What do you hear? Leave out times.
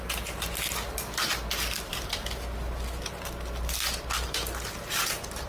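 Small clear plastic bags of nail charms crinkling and crackling as they are handled, with many irregular sharp crackles and clicks, over a steady low hum.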